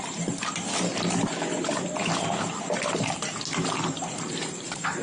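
Hands squishing and sloshing raw mutton pieces and whole onions through a little water and oil in a metal pot: faint, irregular wet squelches and small clicks.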